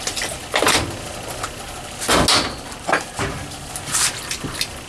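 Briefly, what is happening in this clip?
Wooden spoon knocking and scraping against a Bayou Classic 2-quart cast iron dutch oven while stirring thick sausage gravy, with a few sharp knocks.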